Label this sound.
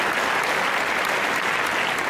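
crowd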